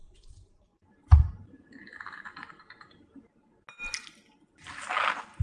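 Food being handled in the kitchen: a sharp knock about a second in, soft rustling, a click, then a louder scraping or squishing burst near the end followed by another knock.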